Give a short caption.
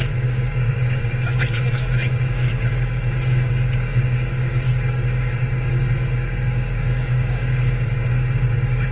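An off-road vehicle's engine running steadily at an even pitch.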